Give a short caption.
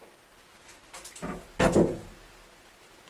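Paperback books in plastic covers being handled and set down on a stack: light taps, clicks and plastic rustles.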